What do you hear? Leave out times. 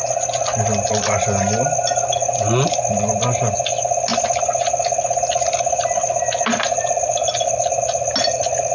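Crickets chirring in a steady high-pitched trill.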